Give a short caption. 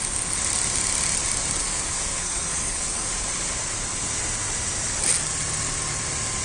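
Motorcycle engine running at road speed, with wind rush on the bike-mounted camera's microphone.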